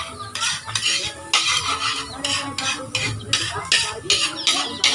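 Metal spatula scraping and stirring in a large wok, in quick, uneven strokes about two a second, with food frying in butter underneath.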